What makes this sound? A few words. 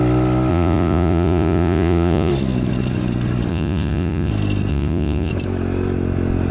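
dirt bike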